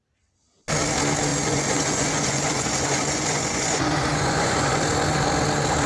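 Woodworking horizontal boring machine running steadily, a loud motor hum with hiss, used to bore the slots for the wings in a wooden aircraft fuselage. It comes in abruptly about a second in.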